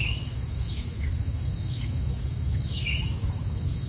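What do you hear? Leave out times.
Steady high-pitched insect chorus with a regular faint pulsing, with scattered short bird chirps over a low wind rumble.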